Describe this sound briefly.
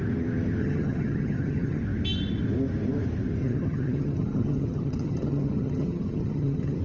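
Yamaha R15's single-cylinder engine running through an aftermarket exhaust tuned to sound like a four-cylinder, steady with small wavers in pitch from light throttle.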